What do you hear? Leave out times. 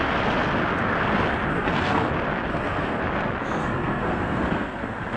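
Wind rushing over the microphone of a camera on a moving bicycle, a steady rumbling noise mixed with road noise from the ride.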